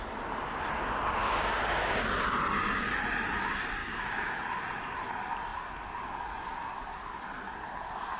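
A car passing on the adjacent road, swelling to its loudest about one and a half seconds in with a falling pitch as it goes by, then fading into steady traffic noise.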